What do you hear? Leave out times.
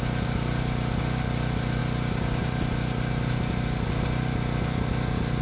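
A car's engine running steadily, with road and tyre noise, heard from inside the moving car.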